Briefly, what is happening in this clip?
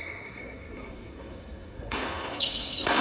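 Badminton racket strokes on a shuttlecock in a large, echoing sports hall.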